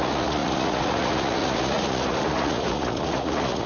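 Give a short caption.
Quad bike engine running under throttle on a dirt trail, very loud and overdriven.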